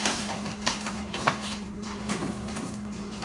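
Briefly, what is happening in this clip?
Handling noises on a workbench: a few sharp clicks and the rustle of a small cardboard saw-chain box being handled and closed, over a steady low hum.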